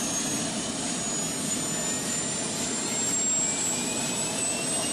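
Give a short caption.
Small battery-powered DC motor spinning a toy helicopter's plastic rotor: a high whine that climbs slowly in pitch.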